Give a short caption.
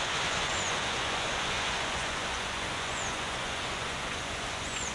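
Outdoor ambience.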